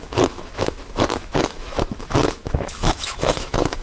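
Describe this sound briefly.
Hard clear ice being crunched and chewed close to a clip-on microphone.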